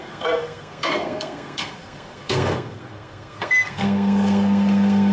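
Clinks and knocks as a glass dish goes onto an LG microwave oven's turntable and the door is shut, the loudest clunk about two and a half seconds in. A short beep follows, then the microwave starts and runs with a steady low electrical hum.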